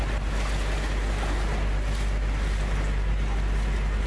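Boat engine running steadily, with water rushing along the hull and wind rumbling on the microphone.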